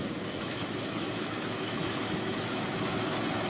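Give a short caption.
Rice combine harvester running steadily as it cuts and threshes a paddy field: engine and threshing machinery together.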